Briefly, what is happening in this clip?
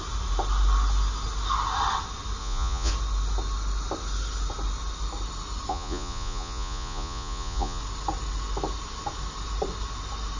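Dental cleaning equipment running: a steady hiss of water spray and suction in the patient's mouth, with scattered light clicks of instruments against the teeth.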